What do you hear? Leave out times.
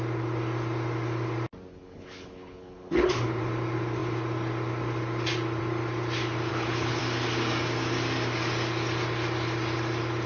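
Steady hum of running blacksmith-shop machinery, with a faint hiss and a few light clinks.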